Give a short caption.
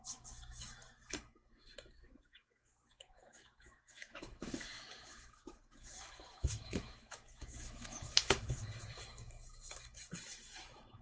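Sleeved trading cards being handled on a playmat: cards shuffled, slid and set down, with scattered soft rustles and a few sharper clicks.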